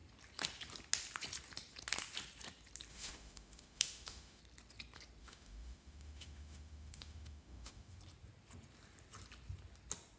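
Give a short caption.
Hands kneading and squeezing a glossy green slime, making sticky crackling squelches and small pops.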